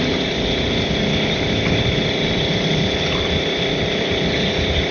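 Steady low rumbling background noise with a faint, steady high-pitched whine above it, and a single small click just after the start.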